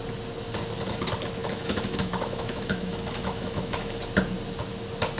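Computer keyboard typing: quiet, irregular key clicks as a line of code is typed, over a faint steady hum.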